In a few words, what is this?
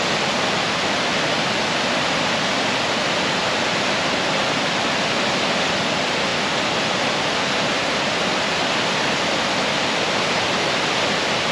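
river rapids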